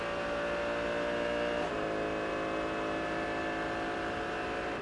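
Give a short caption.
Mercedes-AMG GT3 race car's naturally aspirated 6.2-litre V8 heard from inside the cockpit, accelerating through the gears with quick upshifts.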